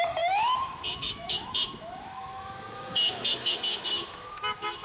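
Several sirens on passing escort vehicles, sweeping up and down in pitch and overlapping one another. Bursts of short, rapid horn blasts come about a second in, around three seconds in and again near the end.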